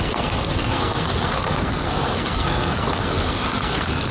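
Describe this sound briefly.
Steady rumble and hiss of a vehicle driving on a gravel dirt road, its tyres running over the gravel.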